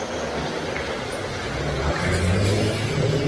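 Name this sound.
car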